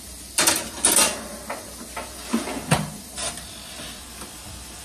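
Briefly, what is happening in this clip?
Toaster oven being loaded and shut.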